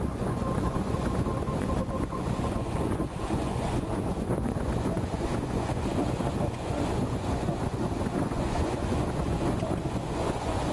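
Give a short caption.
Surf washing onto a sandy beach, with wind rumbling steadily on the microphone.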